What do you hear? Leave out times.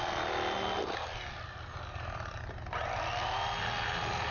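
Corded electric fillet knife running as its blades saw through a crappie fillet, on less than full power.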